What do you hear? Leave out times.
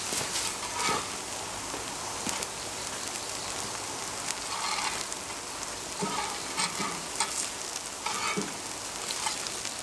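Grated aged-pumpkin pancakes sizzling in oil on a cast-iron pot-lid griddle.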